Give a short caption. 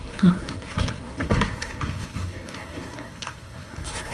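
Light clicks and knocks of a camera tripod being handled.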